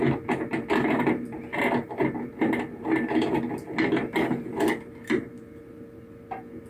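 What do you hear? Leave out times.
Screwdriver backing out the screws of a GFCI outlet in a metal box.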